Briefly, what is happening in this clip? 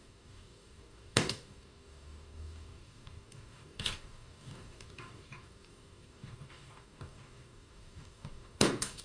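Sharp, scattered clicks and clatters of a hobby knife, steel ruler and plastic kit parts being handled on a cutting mat.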